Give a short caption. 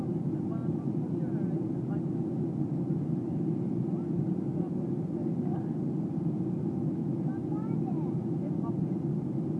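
Steady drone inside the cabin of a Boeing 737 airliner on descent: engine and airflow noise at an even level, with faint passenger chatter in the background.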